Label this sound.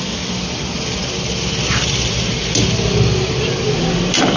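ladle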